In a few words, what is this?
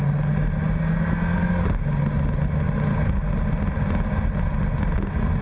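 motorcycle engine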